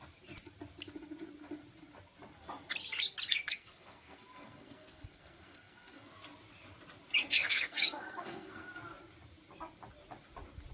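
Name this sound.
lovebird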